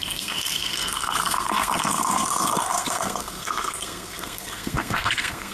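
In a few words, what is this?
pouring liquid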